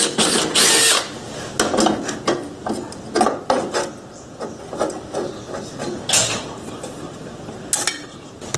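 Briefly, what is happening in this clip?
Cordless drill run in short bursts.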